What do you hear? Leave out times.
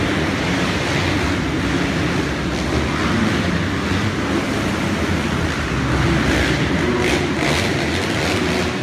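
Several motocross bikes racing around an indoor arenacross track, their engines running loud and steady.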